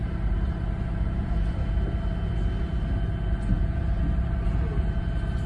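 Steady low drone of a lake sightseeing boat's engine, heard on board while the boat is under way, with a few faint steady tones over the rumble.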